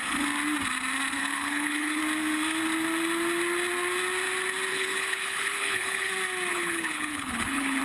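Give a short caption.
Sport motorcycle with a carbon slip-on exhaust being ridden hard.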